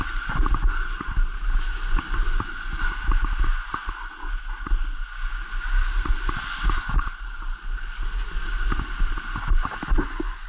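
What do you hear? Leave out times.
A person moving over snow on a ski tour.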